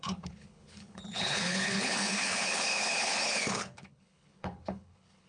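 Cordless drill driver driving a screw into a concealed cup hinge's mounting plate. It spins up with a rising pitch, runs steadily for about two seconds and stops abruptly. A few sharp clicks and knocks follow.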